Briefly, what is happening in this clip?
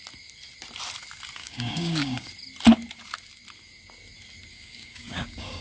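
Night insects calling steadily in high, even tones.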